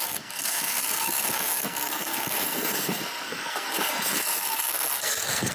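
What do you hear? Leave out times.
Power tool working wood: a steady hissing, rasping noise, strongest in the upper range, cut off by several abrupt short breaks before it resumes.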